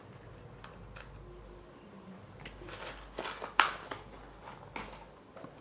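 Small clear plastic tub being handled: scattered light plastic clicks and rustles, with a cluster of sharper clicks a little past three seconds in as the lid is pressed back on.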